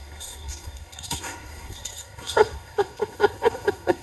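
Young pet monkey giggling while being tickled: a quick run of short, squeaky calls that fall in pitch, about six a second, starting about two and a half seconds in after soft rustling.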